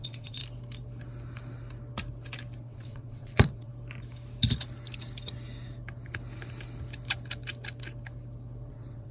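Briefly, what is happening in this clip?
Precision screwdriver clicking and scraping on the tiny screws and metal bracket over the battery connector of an opened iPhone 8, in irregular clusters of small sharp ticks and taps, with a steady low hum underneath.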